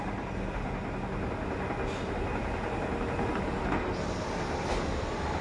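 Cog railway railcar running over the toothed rack rail, its cog wheel meshing with the rack: a steady low rumble with a few sharp metallic clanks.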